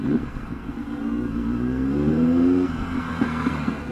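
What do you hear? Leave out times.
Kawasaki Z800's inline-four engine through an aftermarket exhaust, running under the rider in city traffic.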